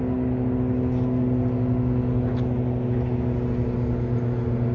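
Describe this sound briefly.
A steady low mechanical hum with even overtones that does not change, with a couple of faint clicks.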